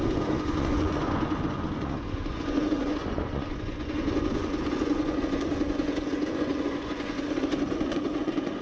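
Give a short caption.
Aprilia 50cc moped's two-stroke engine, fitted with an aftermarket exhaust, pulling away and revving up through several gears, its pitch rising and dropping back at each shift.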